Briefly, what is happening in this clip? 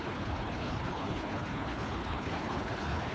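Steady, loud rush of Iguazu Falls at the Devil's Throat: huge volumes of water pouring down and churning through the rocks close below, an even roar with no breaks.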